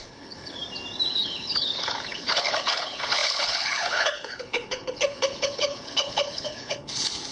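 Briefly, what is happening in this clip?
Soundtrack of a funny home-video compilation playing back.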